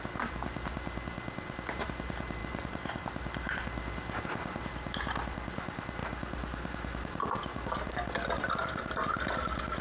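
A few sharp clicks and knocks of plastic water bottles and clear plastic cups being handled on a table, then water poured from a plastic bottle into a plastic cup for the last few seconds, over a faint steady buzz.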